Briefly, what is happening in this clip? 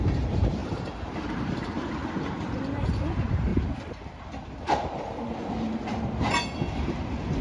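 Freight train of tank cars and centerbeam lumber cars rolling past at close range.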